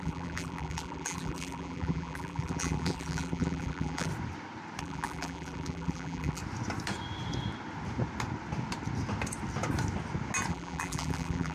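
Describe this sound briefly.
Metal spoon clinking against a stainless steel bowl as papaya pieces are tossed: sharp, irregular clinks over a steady low background rumble.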